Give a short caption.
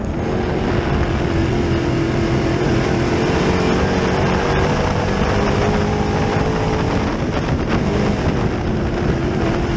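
Dirt Late Model race car's GM 604 crate V8 engine, heard from inside the cockpit while racing.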